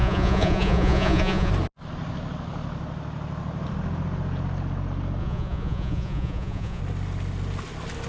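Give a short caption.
Four-wheel-drive diesel engines running, with water sloshing around the wheels in a shallow river crossing.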